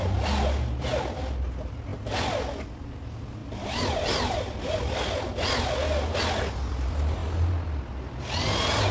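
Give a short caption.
Sheet metal on a car body scraping and squealing in short bouts as it is handled and worked by hand.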